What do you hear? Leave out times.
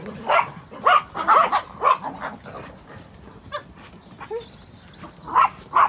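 Small dogs barking in quick, short, repeated yaps among a moving flock of sheep.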